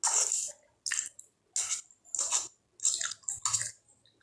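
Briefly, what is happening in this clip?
Close-up eating sounds of soupy masala Maggi instant noodles: wet chewing and slurping of noodle strands off a fork.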